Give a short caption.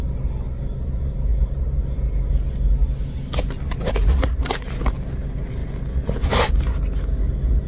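Car engine idling, a steady low hum heard from inside the cabin.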